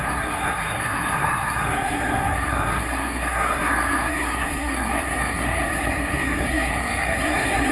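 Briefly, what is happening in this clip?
Steady machinery hum with a constant drone, over wind rumbling on the microphone.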